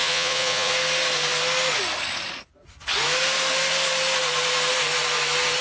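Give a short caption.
Angle grinder with a flap disc running at a steady whine, sanding down a block of wood.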